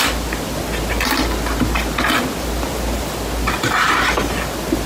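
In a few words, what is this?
clicks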